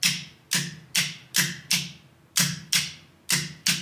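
Electrical contactor clacking in and out as its coil is switched on and off with AC: about nine sharp clicks at uneven intervals, showing that the contactor works.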